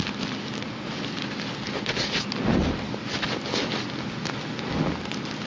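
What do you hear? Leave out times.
Hands crushing and rubbing red-dyed gym chalk powder and crumbled reformed chalk blocks: dry, powdery crunching in repeated bursts over a steady crackling hiss.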